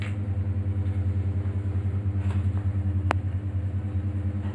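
Steady low mechanical hum with a regular pulse, and a single sharp click about three seconds in.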